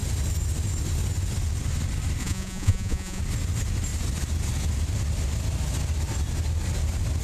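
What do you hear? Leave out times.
Freight train cars rolling past close by: a steady rumble of steel wheels on the rails as tank cars and gondolas go by.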